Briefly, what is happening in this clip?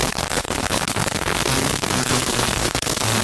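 Onboard sound of a Lambretta racing scooter's two-stroke engine at racing speed. Its pitch climbs through each gear and drops back at the shifts, half buried under loud wind rush on the camera microphone.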